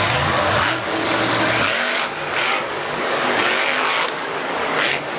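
Grave Digger monster truck's supercharged V8 engine revving hard, its pitch rising and falling several times as the truck turns and lifts into a wheelie.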